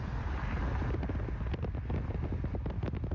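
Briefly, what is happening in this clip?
Car engine running steadily under way, with road noise.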